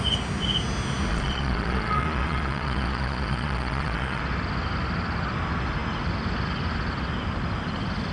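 Insects chirping, a few short high chirps a second over a thin high buzz. Both cut off suddenly about one and a half seconds in, leaving steady outdoor background noise with a faint low hum.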